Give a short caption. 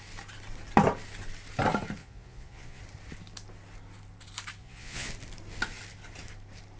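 White foam packing scraping and rubbing as it is pulled apart from around a Blue Yeti microphone, with knocks as the metal microphone is handled and set down on a wooden table.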